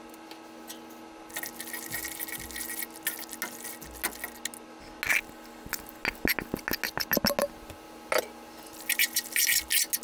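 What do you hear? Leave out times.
A kitchen utensil clinks and scrapes against a stainless steel pan while pappardelle is tossed in thick tomato ragu, with a steady hum underneath.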